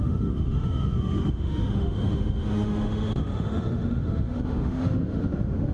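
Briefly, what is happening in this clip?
Triumph Daytona 675's inline-three engine running while the motorcycle is ridden, mixed with heavy wind noise on the camera microphone.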